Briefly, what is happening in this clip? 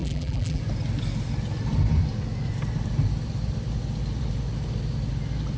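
A vehicle engine running steadily.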